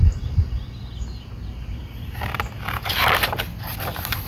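A paper page of a picture book being turned, rustling and crackling for about two seconds, after a few low thumps near the start.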